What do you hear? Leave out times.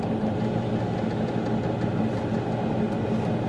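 Drill motor running steadily with a Forstner bit boring out the waste from dovetail sockets in wood.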